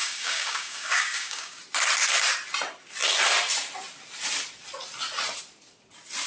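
Plastic bubble wrap crinkling and rustling in irregular bursts as a bottle is unwrapped by hand, loudest about a third and halfway through, then dying away.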